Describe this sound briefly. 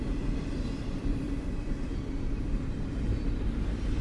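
Freight train's double-stack container well cars rolling past on steel rails: a steady low rumble of wheels with clickety-clack over the rail joints and a faint high whine.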